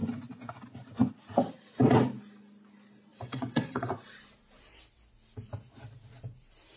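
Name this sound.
electric drill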